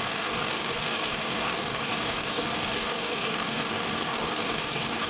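A steady mechanical running noise: an even drone and hiss with a faint constant hum and no distinct knocks or rhythm.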